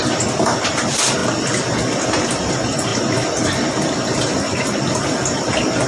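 Large pot of soup simmering on the stove, a steady low hiss. There are a couple of light clicks and one sharp knock about a second in.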